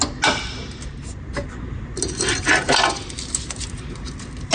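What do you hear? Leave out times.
Ratchet wrench clicking in short bursts as it backs out the rusty bolt holding the fuel filter bracket.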